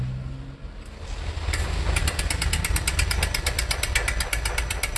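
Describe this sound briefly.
Bicycle wheel spinning past a Meroca M4 four-piston hydraulic disc brake caliper.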